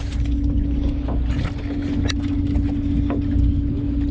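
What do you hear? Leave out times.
Boat engine running with a steady low rumble and a constant hum, with scattered sharp clicks and knocks on top.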